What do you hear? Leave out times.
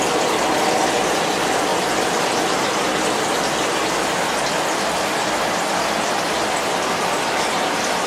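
Turtle tank's filter running: a steady rush of bubbling, splashing water.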